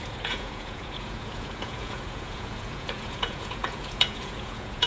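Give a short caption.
Wooden spatula stirring and scraping chicken, vegetables and spices in a nonstick pot while the food fries and sizzles, with scattered clicks of the spatula against the pot.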